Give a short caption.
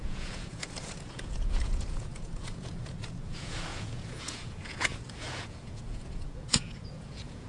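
Camp gear being handled: irregular scraping, rustling and clinking, broken by a few sharp clicks.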